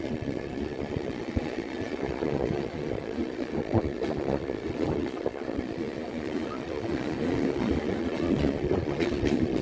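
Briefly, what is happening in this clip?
Passenger train running on the track, heard from an open coach door: a steady rumble of wheels on rails with a few faint clicks.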